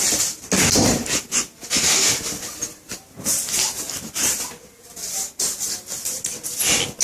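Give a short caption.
A cat chasing and pouncing on a feather toy on a string pulled across a hard floor: irregular scuffs, paw patter and swishes.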